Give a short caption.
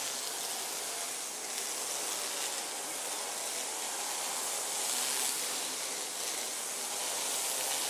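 Steady outdoor hiss with a faint wavering hum underneath, unchanging throughout.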